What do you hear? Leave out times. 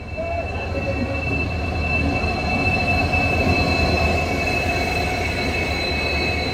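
Diesel locomotive and its passenger coaches rolling past close by: a steady low engine rumble and rolling wheel noise.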